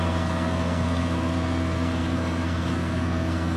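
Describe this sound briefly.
Engine of a horse-drawn silage processor running steadily as the machine chops corn and blows silage into the wagon.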